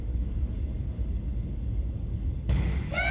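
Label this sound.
crowd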